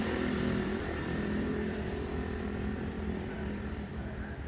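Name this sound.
vehicle engine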